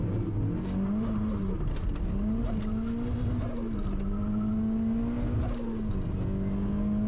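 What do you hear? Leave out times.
Mazda MX-5 four-cylinder engine heard from inside the cabin during a full-throttle drag run.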